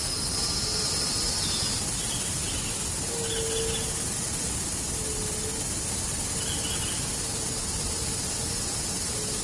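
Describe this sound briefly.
Loud, steady high-pitched insect chorus, an unbroken shrill hiss.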